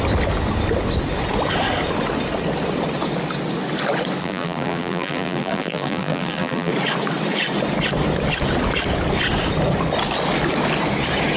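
Water lapping and sloshing in the wind, with scattered short, sharp taps through the middle.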